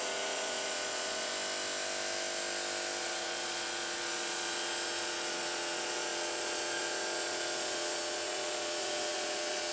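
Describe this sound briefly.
HLSQ-450 automatic bridge saw running its circular blade through a stone slab: a steady machine whine made of several held tones.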